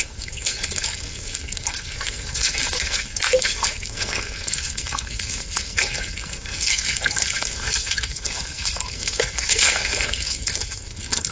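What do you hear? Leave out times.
Hands rummaging and sloshing through mud, weeds and shallow water in a fishing net, with irregular small splashes and squelches and water trickling.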